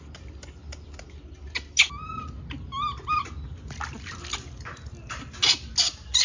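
A baby monkey gives a few short, high squeaky calls while it is being bathed. Then water splashes repeatedly, about two to three splashes a second, as it is rinsed over a basin by hand.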